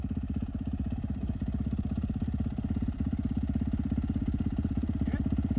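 Dirt bike engine idling steadily with an even pulse, held ready for a burnout with its rear wheel against an ATV tire.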